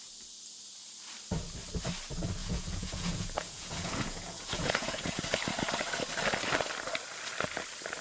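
Ice cubes dumped from a bag into a bucket, heard from a GoPro lying at its bottom: about one and a half seconds in, a sudden loud rumbling clatter as the ice lands on and around the camera, then a run of knocks and rattles as the ice and water settle.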